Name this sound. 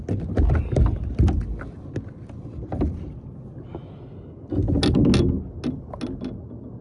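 kayak paddle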